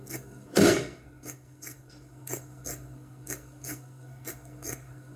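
Scissors snipping in short, faint cuts, about two a second, trimming the loose edges off a sewn strip of red bias-cut fabric. A single sharp knock sounds about half a second in, and a steady low hum runs underneath.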